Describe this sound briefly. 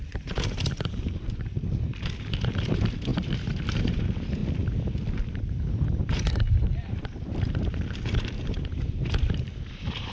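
Wind buffeting the microphone while a mountain bike runs fast down a dirt trail, its tyres rumbling over the ground and the bike rattling. Three sharp clattering knocks come through the run.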